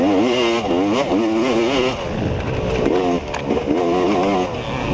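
Off-road motorcycle engine revving up and down over and over as the throttle is opened and rolled off under racing load, with brief drops in loudness about two and four and a half seconds in.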